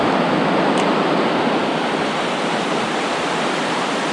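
Small mountain trout stream rushing steadily over rocks and riffles, running high and fast after recent rain.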